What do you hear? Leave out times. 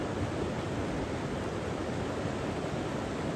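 Big whitewater river rapids churning: a steady, unbroken rush of water.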